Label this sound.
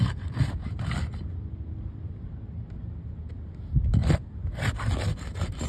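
roof shingle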